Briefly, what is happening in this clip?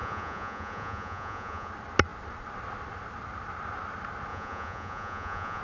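Helmet-camera recording of a mountain bike descending fast on a dirt forest trail: steady wind rumble and trail noise.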